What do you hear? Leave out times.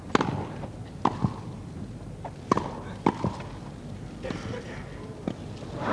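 Tennis rally.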